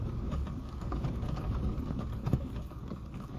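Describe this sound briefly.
Pickup truck driving slowly along a rain-soaked, flooded street, heard from inside the cab: the engine hums low and steady under a hiss of wet tyres, with scattered taps of rain.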